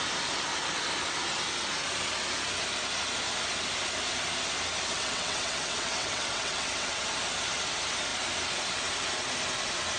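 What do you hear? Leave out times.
Wet sandblasting nozzle spraying a steady hiss of air, water and fine recycled glass abrasive at about 20 psi against painted brickwork, stripping the paint.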